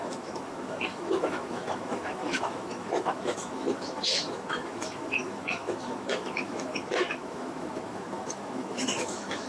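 Close-miked chewing and mouth sounds of a person eating a cream puff: soft wet smacks and irregular sharp clicks, the loudest about seven seconds in.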